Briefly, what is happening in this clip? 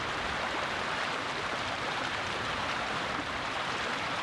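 Shallow, fast river running over stones, close up: a loud, steady rush of water, with hands being rinsed in the current.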